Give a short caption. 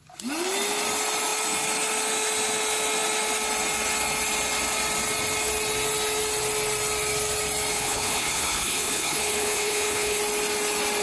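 Handheld cordless UV dust-mite vacuum switched on.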